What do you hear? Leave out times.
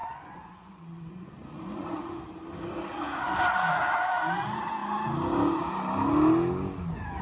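A steady engine drone over wind noise.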